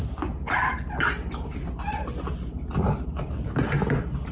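A dog barking several short times in a quiet room, the loudest bark about half a second in.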